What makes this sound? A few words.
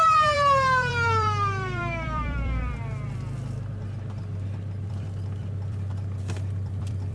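siren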